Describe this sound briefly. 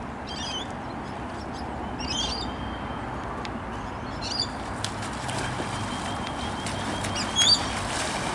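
Birds calling over a steady background hiss, with many short high calls throughout.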